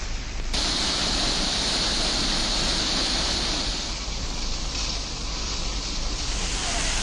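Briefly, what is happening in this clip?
Rushing floodwater.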